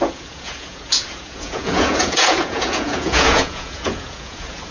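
Knocks and clicks of things being handled in a kitchen: a couple of light clicks, then two sharp knocks about a second apart, the second with a low thump.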